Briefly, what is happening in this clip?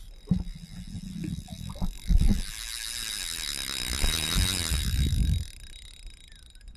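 Fishing reel ratcheting and whirring as a hooked carp is played on the line.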